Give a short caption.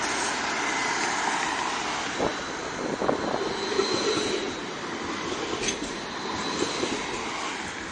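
Street traffic on a busy road: cars driving past at speed and a modern low-floor tram running on its tracks, with a few faint high-pitched squeals.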